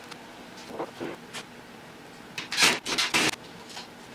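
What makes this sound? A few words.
handling noise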